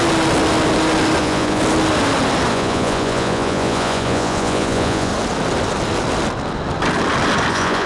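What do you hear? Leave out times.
Electric ducted-fan RC jet whining as it flies past, its pitch gliding down.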